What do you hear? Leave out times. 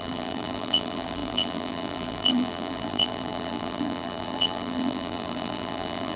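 Short high beeps from a 3D printer's touchscreen as a finger taps in numbers on its keypad.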